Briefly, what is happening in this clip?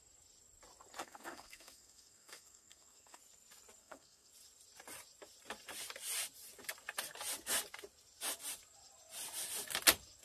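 Split bamboo strips clicking, knocking and rubbing against each other and the bamboo rails as they are woven into a wall panel, in irregular bursts that grow busier and louder later on. Insects keep up a steady high trill.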